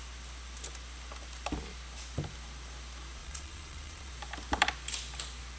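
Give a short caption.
Irregular light clicks and taps of a small Phillips screwdriver turning out screws from the base of a Panasonic Toughbook CF-30 laptop, over a steady low hum.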